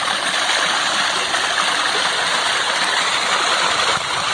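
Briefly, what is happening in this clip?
A steady rushing noise of moving water, even and unbroken.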